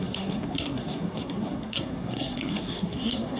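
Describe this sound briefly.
Origami paper being folded and flattened by hand: soft rustling with scattered small crackles and ticks as the creases are pressed down.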